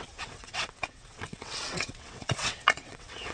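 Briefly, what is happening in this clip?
Irregular rustling and scraping with scattered short knocks.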